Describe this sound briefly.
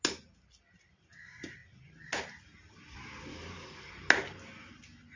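Meat cleaver chopping through a large fish's back spines onto a block: repeated sharp chops at irregular intervals. Crows cawing again and again in the background.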